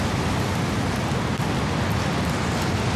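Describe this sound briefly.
Wood campfire crackling with scattered sharp pops over the steady wash of ocean surf.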